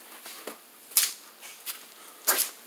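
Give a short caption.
Footsteps and light handling knocks as someone walks across a concrete shop floor, a few scattered clicks.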